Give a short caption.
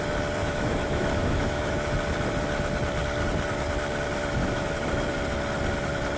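Motorized bicycle's 80cc two-stroke kit engine running at a steady cruising speed, its pitch holding even, over a steady rush of wind and road noise.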